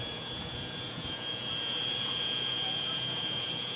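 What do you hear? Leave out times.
RC tricopter's three electric motors and propellers whining steadily in flight.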